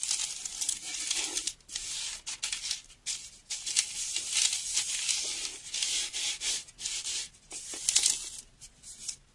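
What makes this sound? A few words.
baking paper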